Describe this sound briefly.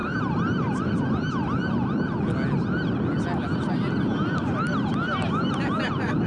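Emergency-vehicle siren sounding throughout, switching between a slow rising-and-falling wail and a fast repeating yelp, over low background noise.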